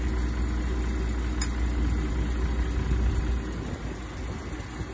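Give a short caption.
Truck diesel engine running to drive the hydraulics of a Unic A340K truck-mounted crane as the crane is worked by remote.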